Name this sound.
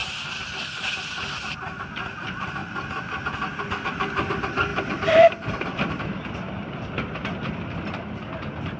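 steam locomotive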